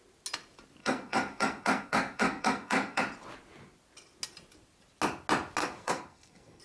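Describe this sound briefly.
Hand hammer striking a steel drift and hot iron on the anvil, driving the drift through a quarter-inch eye.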